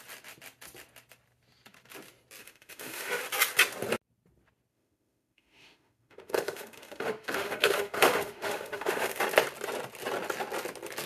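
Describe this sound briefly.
Cardboard box and clear plastic blister trays being handled and pulled apart: irregular crinkling, scraping and clicking of stiff plastic and cardboard.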